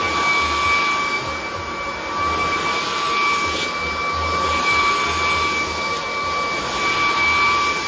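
Hart 20V brushless cordless stick vacuum running steadily with a high motor whine, its head pushed back and forth over a shag rug with low rumbling surges. The motor is sucking but the brush roll is not spinning.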